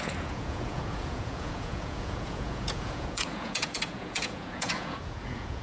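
ATM keypad buttons being pressed: a quick run of about six sharp clicks over a second and a half, starting a little past halfway through.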